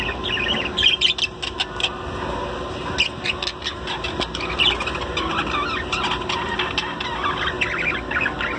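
A flock of caged budgerigars chirping and chattering: many short, rapid calls overlapping continuously over a faint steady hum.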